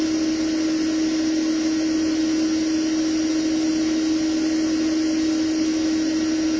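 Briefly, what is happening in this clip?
Bee vacuum running steadily with a constant hum, sucking live honey bees off exposed comb through its hose.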